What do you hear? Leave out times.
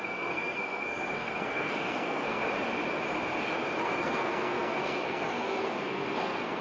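Metrowagonmash 81-765/766/767 'Moskva' metro train pulling out along the platform and into the tunnel.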